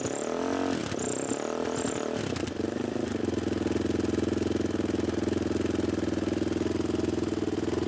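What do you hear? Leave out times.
Honda TRX450R's single-cylinder four-stroke engine, through a DASA Racing shorty exhaust, idling loud and steady.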